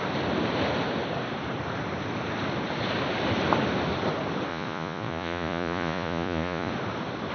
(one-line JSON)
{"title": "Cape Sosnovyy Navolok. Sea waves. Russia, The White Sea - Cape Sosnovyy Navolok. Sea waves.", "date": "2015-06-21 22:40:00", "description": "Cape Sosnovyy Navolok. Sea waves.\nМыс Сосновый Наволок. Морские волны.", "latitude": "63.91", "longitude": "36.92", "timezone": "Europe/Moscow"}